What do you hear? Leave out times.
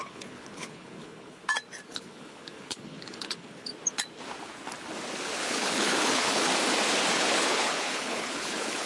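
Small metal camp coffee cups and a hand coffee grinder clinking and tapping in quick runs of sharp, ringing clinks.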